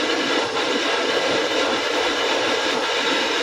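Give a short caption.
Handheld gas torch flame hissing steadily as it heats an aluminum bracket.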